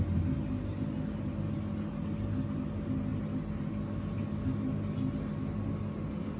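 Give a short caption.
Steady low electrical hum of an aquarium pump running, with a faint even hiss over it.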